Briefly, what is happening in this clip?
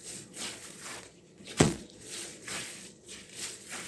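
Bread dough being kneaded by hand on a countertop.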